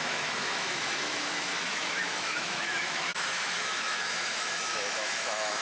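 Diesel coach buses idling at close range, a loud, steady rushing engine and fan noise with a low hum beneath it. Voices come in near the end.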